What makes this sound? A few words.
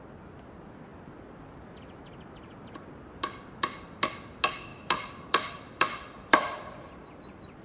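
hammer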